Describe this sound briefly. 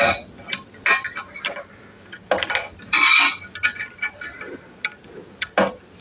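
Irregular small clicks, taps and knocks of hard plastic toy train parts and a screwdriver being handled and fitted together, with a few louder knocks spread through.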